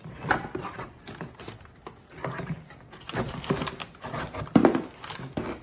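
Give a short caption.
Crumpled kraft packing paper crinkling and a cardboard carton rustling as hands work a gift box and its ribbon, in irregular bursts with short pauses.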